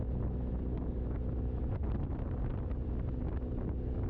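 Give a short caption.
Large sport motorcycle engine running steadily on the move.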